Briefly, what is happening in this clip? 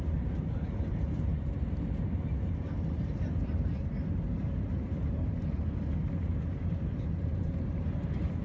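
Jet airliner taxiing, heard from inside the cabin: a steady low rumble of engine and rolling noise, with a faint steady hum over it.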